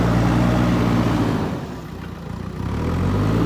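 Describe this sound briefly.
JCB 3DX Super backhoe loader's diesel engine revving up and down as the machine works.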